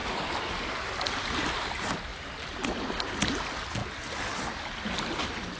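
Water lapping and splashing around a kayak on open water, with wind on the microphone and scattered small knocks.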